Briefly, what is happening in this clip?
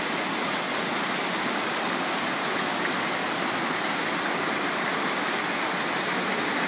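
Steady rush of a white-water stream cascading over rocks.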